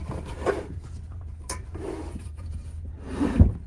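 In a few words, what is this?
handling noise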